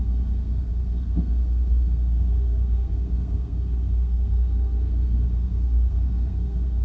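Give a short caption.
Small fishing boat's engine idling, a steady low rumble that holds even throughout.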